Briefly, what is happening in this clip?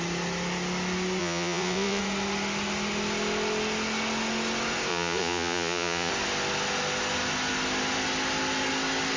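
1986 Audi Quattro's turbocharged five-cylinder engine under load on a rolling road.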